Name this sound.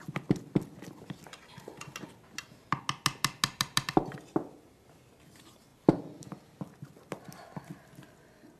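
spoon and bowl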